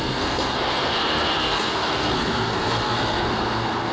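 Tennis ball struck by rackets during a rally on a clay court: three sharp pops about a second apart, the loudest near the middle. Underneath is a steady rumbling hum.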